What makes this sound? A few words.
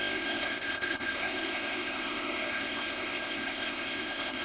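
CNC router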